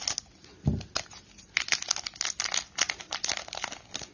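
Hockey card pack wrapper crinkling and crackling as it is pulled open and the cards are slid out, in quick irregular crackles, with one dull thump about a second in.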